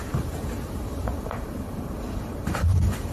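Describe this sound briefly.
Several short low thumps and a few sharp clicks from a box of young kittens, over a steady background hiss.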